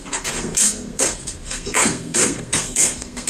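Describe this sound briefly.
Wilted grape-vine leaves rustling and crinkling as they are handled and rolled by hand.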